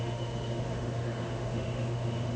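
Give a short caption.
Steady low hum with an even hiss underneath. No handling or clicking sounds stand out.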